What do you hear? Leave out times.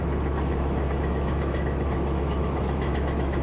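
Caterpillar D8K crawler bulldozer's six-cylinder diesel engine running steadily as the dozer plows snow.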